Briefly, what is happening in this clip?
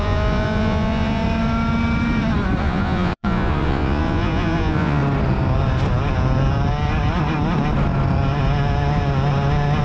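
Onboard sound of a 100cc two-stroke kart engine at racing speed.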